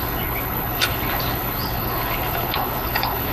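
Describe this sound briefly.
Baitcasting reel casting: the spool whines, falling in pitch as it slows, over the hiss of line paying out.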